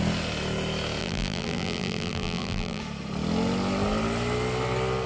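Yamaha Mio i125 scooter engine running steadily, then revving up about three seconds in, its pitch rising and levelling off as the scooter pulls away. It has an RS8 CVT set with a stiff 1000 RPM clutch spring, so it needs high revs before it moves.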